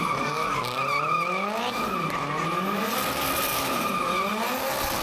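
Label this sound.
drift car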